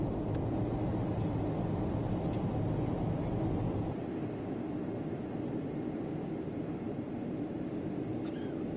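Steady cabin noise inside a Boeing 777 with Pratt & Whitney engines: an even engine and airflow rumble. About three and a half seconds in it changes abruptly to a slightly quieter, duller rumble.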